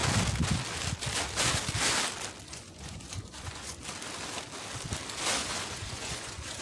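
Blue polyethylene tarp rustling and crinkling as it is lifted and shaken out, with wind gusting on the microphone; the crackly hiss surges and fades several times.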